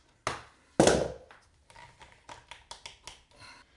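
Self-adjusting wire strippers snapping shut and clicking as they cut the outer sheath off twin and earth cable, with the loudest snap about a second in, followed by lighter clicks and rustling as the cables are handled.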